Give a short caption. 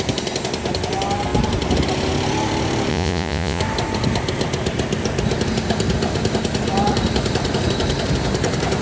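Wind buffeting the microphone of a moving scooter, with steady road and traffic noise and snatches of voices.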